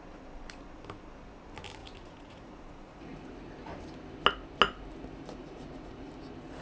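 Kitchen handling sounds: light taps and clicks, with two sharp clicks about a third of a second apart a little past the middle.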